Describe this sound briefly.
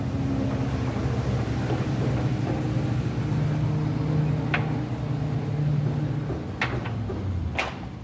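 A vehicle's engine running.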